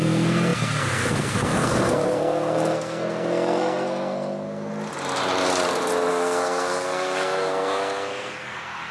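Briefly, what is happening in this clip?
Subaru Liberty RS Turbo's turbocharged flat-four engine accelerating hard through the gears on several passes, its pitch climbing repeatedly and dropping back at each gear change.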